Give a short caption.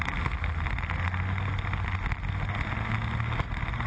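Rotax Max 125cc two-stroke kart engine at racing speed, heard on board, its pitch rising and falling as the kart brakes into corners and accelerates out of them.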